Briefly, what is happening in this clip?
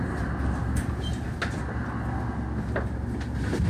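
Keio 8000-series electric train running, heard from inside at the front: a steady rumble of wheels on rail with a few sharp rail-joint clicks.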